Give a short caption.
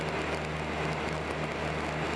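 Cabin noise of a twin-engine Piper PA-23 Geronimo in flight: the steady drone of its two piston engines and propellers, heard from inside the cabin.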